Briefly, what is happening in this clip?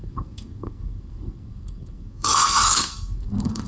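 Hands handling and squeezing a slime-filled latex balloon: rubbery rubbing, crackles and wet squelching as clear slime is pushed out of the balloon's neck into a glass dish.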